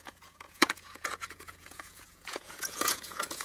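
Small cardboard vacuum-tube box being handled and opened by hand: irregular scraping and rustling of the cardboard flaps, with a sharp click about half a second in and denser scraping near the end.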